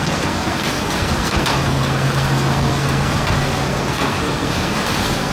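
Gentle rain falling, a steady hiss with a few sharp drops striking a nearby surface, the loudest about one and a half seconds in. A faint steady low hum runs underneath for part of the time.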